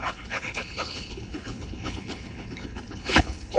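A dog panting softly and steadily close by, with a single sharp click near the end.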